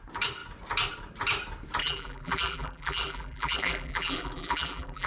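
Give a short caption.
Trolley jack being pumped by its long handle.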